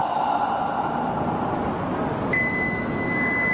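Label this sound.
buzzer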